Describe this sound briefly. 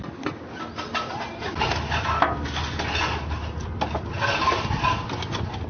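Steel pots, plates, bowls and lids clinking and knocking as they are handled and set down, with sharp clinks scattered throughout.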